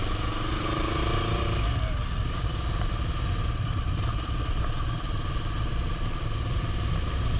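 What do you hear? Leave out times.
Motorcycle engine running while riding.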